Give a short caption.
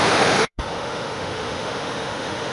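Fast-flowing flash floodwater rushing steadily, a dense even rush with no pauses in the flow.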